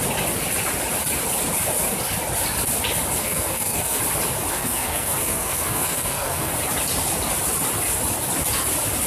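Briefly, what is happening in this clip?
Steady rain falling, an even hiss with a few sharper single drops standing out here and there.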